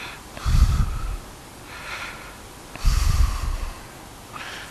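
A man breathing heavily into a close microphone: two loud exhalations with a low rumble of breath on the mic, about a second in and about three seconds in. Faint scratches of writing on the board come in between.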